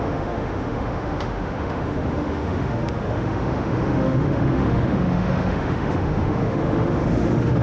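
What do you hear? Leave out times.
City street traffic.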